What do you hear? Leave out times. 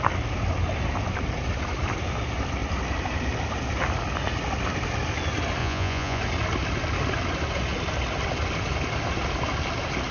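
Small rock waterfall of a koi pond, water spilling and splashing steadily over the stones in a continuous rush, with a few faint clicks.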